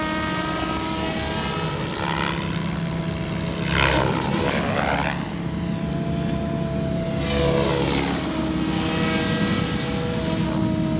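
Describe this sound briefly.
Compass 7HV electric RC helicopter with a Scorpion motor and 690 mm blades in flight. Its motor and gear whine runs steadily over the rotor blade noise, shifting in pitch and swelling each time it sweeps past, several times over.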